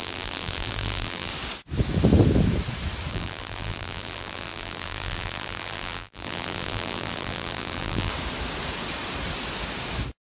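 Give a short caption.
Wind buffeting an outdoor microphone: a low, uneven rumble over a faint hiss.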